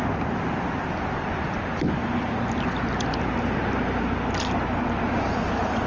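Kayak on a river: a steady rushing background of water and air, with a few faint ticks and one short hollow knock about two seconds in, typical of the paddle bumping the kayak hull.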